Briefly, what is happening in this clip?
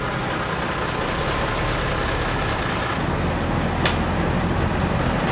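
Heavy diesel engines running steadily.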